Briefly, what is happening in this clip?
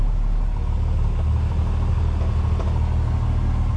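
Diesel engine of a Peterbilt 337 tow truck running steadily, heard from inside the cab, with a low, even drone.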